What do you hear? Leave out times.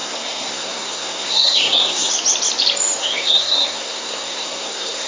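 Wild birds singing outdoors.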